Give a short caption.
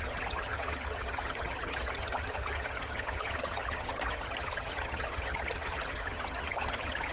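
Steady rushing noise like running water over a constant low hum, pulsing rapidly and evenly in level without change. It is the masking background of a subliminal audio track.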